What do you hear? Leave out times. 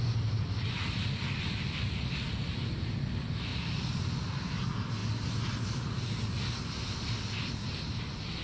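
Garden hose spray nozzle spraying water onto a horse's coat: a steady hiss of spray, with a low steady hum underneath.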